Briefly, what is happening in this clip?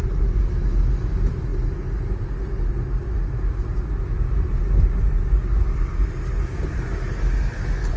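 Car driving, heard from inside the cabin: a steady low rumble of engine and tyres on the road.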